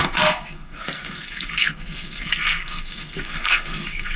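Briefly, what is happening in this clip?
Water splashing and dripping in patches.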